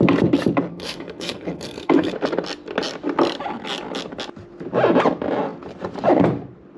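Ratchet wrench clicking in quick strokes as the two bolts holding a Can-Am Spyder F3's rider seat are undone, in two spells with a lull about three and a half seconds in.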